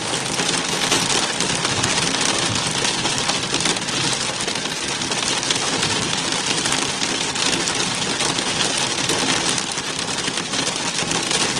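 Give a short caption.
Heavy rain hitting a car's roof and windshield, heard from inside the car: a steady, dense patter of drops.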